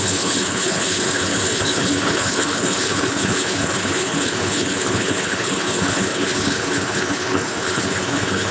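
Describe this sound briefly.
Steady hiss of moving air from a fan or blower, with a low electrical hum beneath it.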